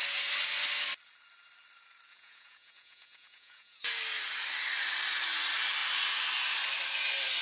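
Electric angle grinder spinning up with a sharply rising whine and grinding the edge of a steel lawn mower blade held in a vise. The sound drops off suddenly about a second in, comes back loud nearly four seconds in, and the motor's whine then falls slowly as it winds down.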